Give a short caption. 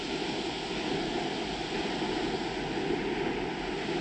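Steady rushing of river water flowing past the bank, with the river running high.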